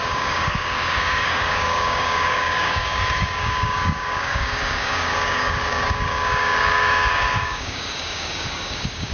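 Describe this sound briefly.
Wind gusting on the microphone.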